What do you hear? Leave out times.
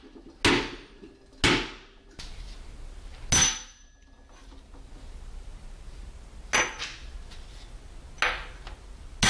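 Hammer blows through a wooden block, driving a freezer-chilled dry cylinder sleeve into a 1942 Farmall M engine block.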